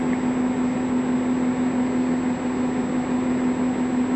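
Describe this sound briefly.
A steady drone over even hiss, with one strong low hum and a faint high whine, unchanging throughout.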